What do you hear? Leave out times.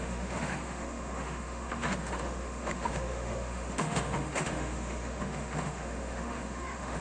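Caterpillar 416E backhoe loader's diesel engine running steadily under load as the backhoe bucket digs through rocky soil and woody debris, with frequent knocks and clanks of bucket and stones.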